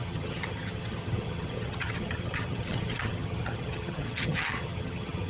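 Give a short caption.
Metal fork breaking into crisp battered fish in a cardboard takeaway box: short crackly crunches and clicks in three clusters.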